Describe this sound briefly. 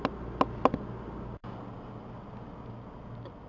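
Handling noise.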